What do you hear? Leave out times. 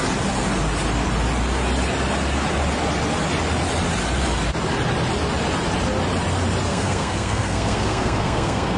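Steady road-traffic noise from cars and vans passing on a busy multi-lane road, a continuous hiss of engines and tyres with a low rumble.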